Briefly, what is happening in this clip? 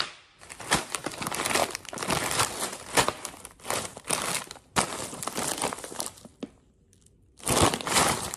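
Plastic food bags crinkling and rustling as they are handled and set down on a stone countertop, in irregular bursts with a few sharp knocks.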